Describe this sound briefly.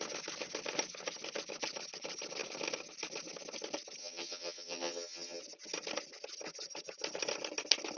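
Fast, continuous scraping strokes of an abrasive worked along a steel knife blade clamped in a bench vise, hand-finishing the blade.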